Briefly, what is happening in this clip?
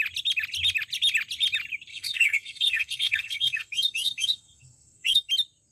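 Sooty-headed bulbul calling.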